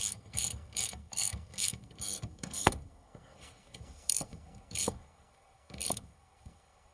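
Ratchet wrench clicking as it tightens the top-mount nut on a rear suspension strut, about three clicks a second. The clicking stops on a louder click about two and a half seconds in, then a few separate clicks follow.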